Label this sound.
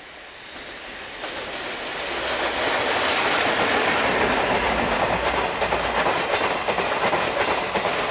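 train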